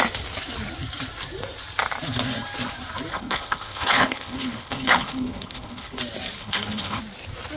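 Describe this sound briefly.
Grilled chicken on metal kebab skewers: scattered sharp clinks and scrapes of the skewers as the pieces are lifted off and slid onto plates, over a soft sizzling hiss.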